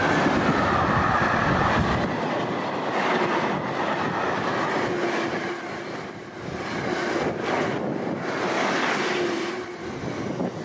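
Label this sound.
freight train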